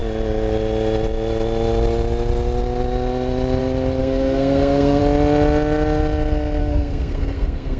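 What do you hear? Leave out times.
Motorcycle engine heard from the rider's seat.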